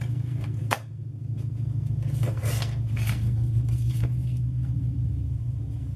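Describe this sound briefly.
A sliding paper trimmer being worked on patterned paper.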